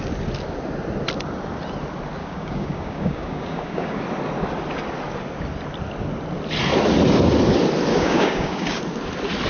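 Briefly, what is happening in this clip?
Ocean surf washing around a wading angler, with wind buffeting the microphone.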